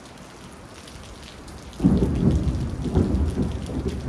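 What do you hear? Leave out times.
Steady rain falling.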